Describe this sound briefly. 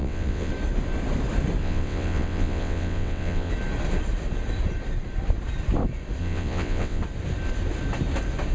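Freight train cars, tank cars and covered hoppers, rolling past: a steady rumble of steel wheels on rail with scattered clicks as the wheels cross the rail joints.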